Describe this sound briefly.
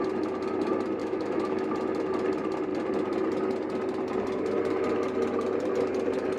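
Hendey 14x6 metal lathe running steadily under a boring cut, a boring bar cutting inside the spinning metal workpiece. The sound is a constant pitched tone from the lathe's drive with a wavering higher tone above it.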